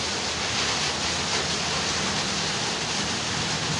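Steady rain, an even hiss with no breaks.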